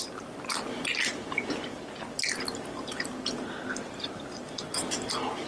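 A person chewing and biting food close to the microphone, with irregular mouth clicks throughout.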